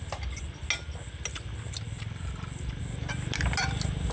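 Spoons and forks clinking against plates and bowls during a meal, with a sharp clink about a second in and a few more near the end, over a steady low hum.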